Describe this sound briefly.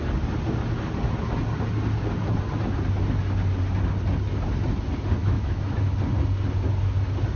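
Outboard motor driving a small cabin boat at speed, heard from inside the cabin: a steady low engine drone with water rushing along the hull.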